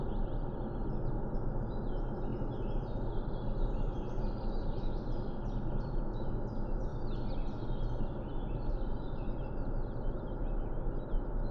at the river Löcknitz, Grünheide - morning ambience with aircraft and distant train
early morning at the Löcknitz, a small river in east germany. attracted by the calls of bird i could not identify. it's a pity that there's a constant rumble of aircrafts, and distant freight train traffic. no such thing like silence...
(SD702, MKH8020 AB)